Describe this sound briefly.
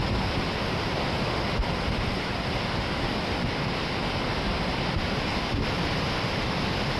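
Multnomah Creek rushing over rocks at the top of Multnomah Falls: a steady, unbroken rush of falling water.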